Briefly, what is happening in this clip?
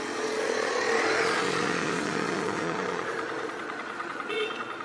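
City street traffic running steadily.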